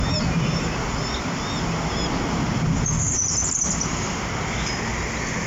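Small birds chirping, with a short bout of high-pitched twittering about two and a half seconds in, over a low steady rumble.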